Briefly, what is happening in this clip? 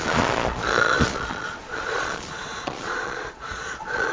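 A young woman breathing hard in a run of quick, repeated gasps.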